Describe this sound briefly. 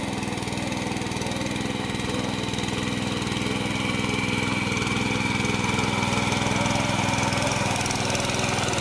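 Small single-cylinder engine of a walk-behind power weeder running steadily under load as its rotary tines churn through flooded paddy mud.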